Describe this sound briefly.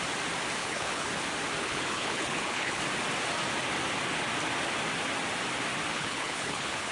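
Torrential rain pouring down in a steady, heavy hiss.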